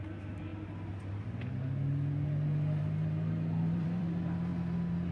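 An engine running steadily, rising a little in pitch and growing louder about a second in, then holding.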